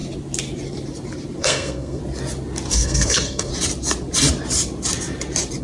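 Hands handling a plastic video doorbell unit: one sharp plastic click, then a run of soft scrapes and rubs of fingers and nails on the plastic casing.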